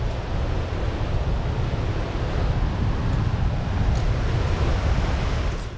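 Wind buffeting an action camera's microphone: a loud, steady rush heaviest in the low end. About five and a half seconds in it drops away, leaving a few sharp clicks.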